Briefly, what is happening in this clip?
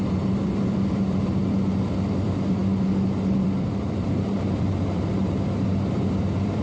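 Seaplane's propeller engine running steadily in flight, heard from inside the cabin: a loud, even, low drone that holds the same pitch throughout.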